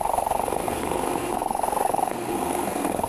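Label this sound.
cat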